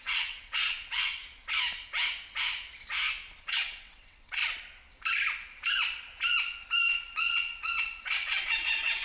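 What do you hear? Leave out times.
Chachalaca calling.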